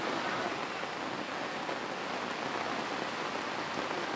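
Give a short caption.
Heavy typhoon rain together with fast-flowing floodwater, heard as a steady, even rush of noise that does not let up.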